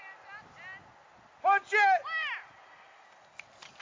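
A voice shouting, loudest about two seconds in and ending on a long falling call, with faint speech just before it and a few light clicks near the end.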